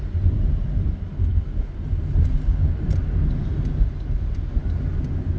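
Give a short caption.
Car driving through city streets, heard from inside the cabin: a steady low rumble of road and engine noise.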